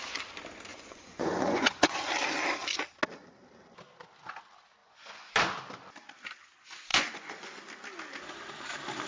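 Skateboard wheels rolling over concrete, loudest for a second or so about one and a half seconds in and building again near the end. About five sharp wooden clacks from boards popping and landing are spread through.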